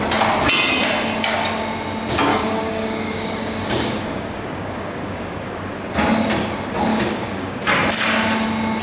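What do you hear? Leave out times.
Metal clanking and rattling of a meat-loading crane's hooks and rail as carcass quarters are hung.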